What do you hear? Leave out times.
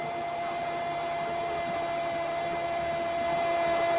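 Radio football commentator's drawn-out goal cry, the "gooool" held as one long shouted note at a steady pitch.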